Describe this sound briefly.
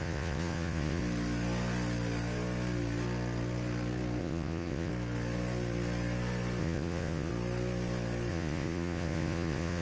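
Can-Am Renegade 1000 XMR's V-twin engine held at steady, hard revs as the ATV churns through deep mud.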